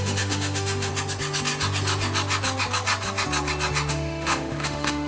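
A paintbrush scrubbing white weathering powder into a model's concrete-block wall: rapid, rhythmic scratchy rubbing strokes, with a brief let-up about four seconds in.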